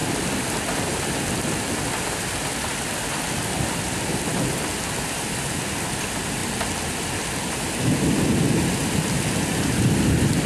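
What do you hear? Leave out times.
Steady rain falling in a thunderstorm, with three long rolls of thunder rumbling over it.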